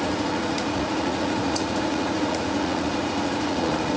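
Steady mechanical hum: a constant drone over a haze of running-machine noise, with a few faint ticks.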